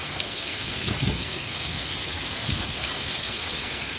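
Water from a garden hose spraying onto a heap of live crabs in a concrete pit: a steady hiss and patter of spray on shells and concrete, with a couple of dull bumps.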